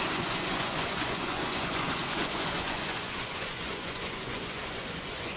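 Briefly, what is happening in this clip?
Water gushing steadily from an irrigation pump's outlet, with the pump's low steady hum underneath.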